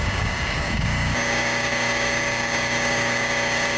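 Steady electrical mains hum, buzzy with many overtones, that cuts in abruptly about one and a half seconds in, after faint room noise and a soft thump.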